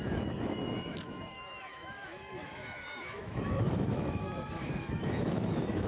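Overlapping shouting voices of players and spectators on a football field, with one sharp clap about a second in. A louder low noise joins the voices from a little past halfway.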